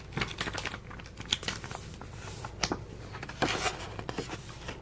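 Paper rustling as the pages of a thick instruction booklet are flipped through and loose paper inserts are handled, with several short, crisp crinkles.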